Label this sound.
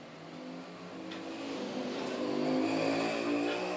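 vehicle engine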